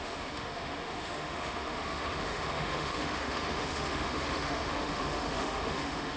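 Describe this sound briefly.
English Electric Class 50 diesel locomotive, with its V16 engine, approaching and passing at low speed while hauling a train of coaches.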